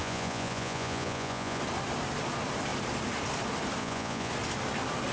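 A steady, even rushing hiss with no breaks.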